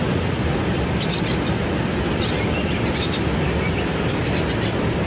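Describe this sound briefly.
Waterfall's steady rushing water, deep and even. Over it, small birds give short high chirps in scattered little clusters.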